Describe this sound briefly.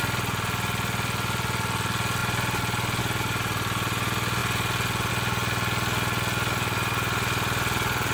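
Walk-behind power tiller's engine running steadily and loud as it tills soil in a field.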